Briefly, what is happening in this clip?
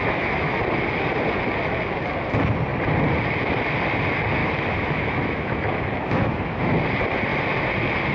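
Steady roar of falling water from Niagara Falls, with a few short firework bangs from the display breaking through it.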